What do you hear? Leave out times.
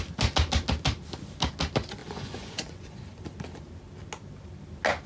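Small plastic fidget toys, including a plastic rainbow slinky, handled and set down on paper sheets: several bursts of quick clicking and rattling from the slinky's plastic coils knocking together.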